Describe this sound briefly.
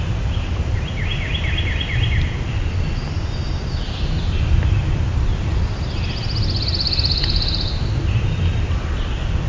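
Wild turkey gobbling in the distance, faint: several rattling gobbles.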